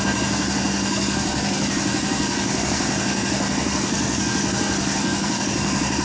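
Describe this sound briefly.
An engine running steadily, a continuous drone. The sound jumps abruptly.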